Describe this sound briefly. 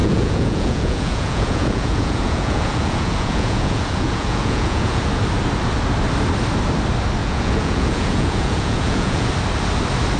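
Steady wind buffeting the microphone: a dense low rumble with a fainter hiss above it.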